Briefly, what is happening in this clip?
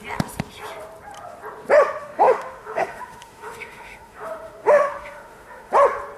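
A young Belgian Malinois barking repeatedly in quick runs of sharp barks at the helper during protection training.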